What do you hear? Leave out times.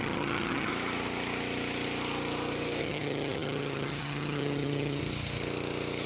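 Pressure washer running steadily: a motor-driven pump hum under the hiss of the water jet spraying the car and the concrete.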